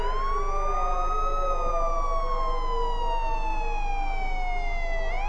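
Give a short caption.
Emergency alert siren tone: a wailing pitch that sweeps up quickly.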